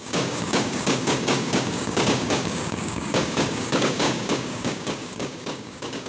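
Fireworks going off in a rapid, continuous string of sharp bangs and crackles, several a second, starting abruptly just after the start and thinning out and fading near the end.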